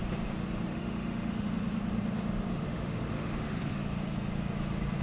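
A steady low mechanical hum, like an engine running at idle.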